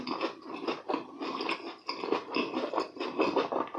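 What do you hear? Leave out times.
Close-miked chewing of mouthfuls of deep-fried, breadcrumb-coated croquette and twisted doughnut, with crisp crunches of the fried crust now and then.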